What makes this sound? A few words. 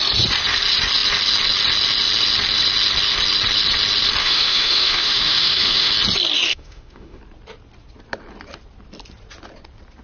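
TIG welder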